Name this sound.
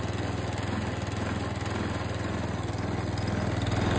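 lawn mower engine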